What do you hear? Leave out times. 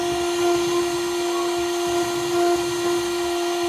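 CNC router spindle whining at a steady pitch while a 90-degree V-bit engraves lettering into a wooden board, with the noise of the cut under the whine.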